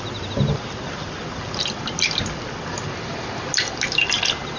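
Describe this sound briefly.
Small clicks and taps of a silicone spatula and utensils against a stainless saucepan of hot milk tea.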